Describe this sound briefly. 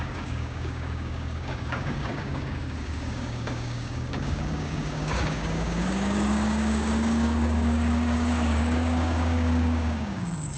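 Autocar garbage truck's diesel engine idling.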